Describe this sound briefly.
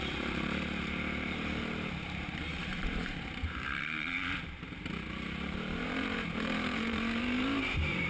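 Motocross dirt bike engine heard from on board, revving up and down through the gears as it is ridden around a dirt track, with wind rushing over the microphone.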